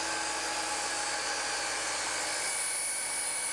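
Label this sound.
miter saw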